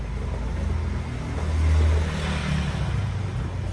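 A motor vehicle passing by: a low engine rumble that builds to a peak about two seconds in, then fades.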